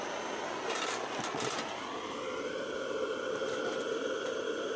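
Handheld propane torch running with a steady hiss, its flame aimed into the steel can of a bee smoker to light burlap. There are a few sharp clicks about a second in, and from about two seconds in the flame takes on a steady humming tone.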